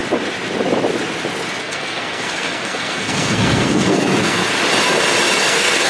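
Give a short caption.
Train rolling past with its steel wheels squealing on the rails.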